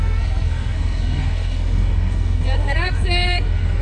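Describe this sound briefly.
Sideline sound of a youth soccer game: scattered, distant voices of players and spectators over a steady low rumble.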